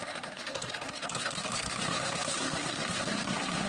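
Original diesel engine of a 1991 Escort 335 tractor running with a rapid, even beat, growing louder about a second in; a steady hum joins it about three seconds in. The engine sounds healthy, with no trouble in its 30-odd years.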